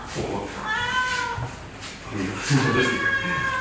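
A domestic cat meowing twice: a short call about a second in, then a longer, drawn-out meow near the end.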